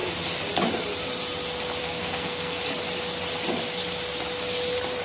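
Samosas deep-frying in hot oil in a kadai: a steady sizzle, with a short clink of the slotted spoon against the pan about half a second in as they are turned. A faint steady tone runs underneath and stops about four and a half seconds in.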